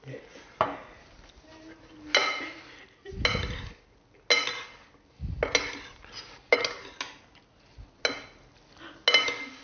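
Metal serving utensils scraping and clinking against a ceramic bowl as a farfalle pasta salad is tossed, in strokes about once a second, with a couple of duller knocks.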